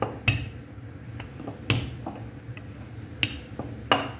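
A wooden rolling pin rolling out dough on a counter, with a handful of sharp, irregular knocks and clacks as it is pushed and lifted, over a steady low hum.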